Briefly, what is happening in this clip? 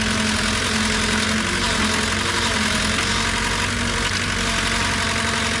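Diesel engine of an earthmoving machine running steadily, a low, even hum with a constant hiss above it.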